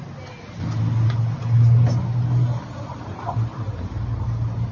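A motor vehicle's engine running with a steady low hum, loudest between about one and three seconds in, then easing off. A few light clicks sound over it.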